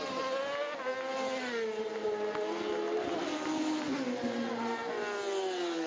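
Two racing motorcycles at full throttle on a closed public road, coming up the road and passing close one after the other. Their engine notes drop in pitch as each goes by.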